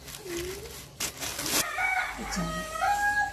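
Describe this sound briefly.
A rooster crowing.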